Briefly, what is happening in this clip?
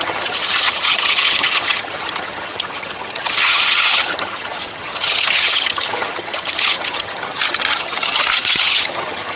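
Coconut husk being levered off on a sharpened stake.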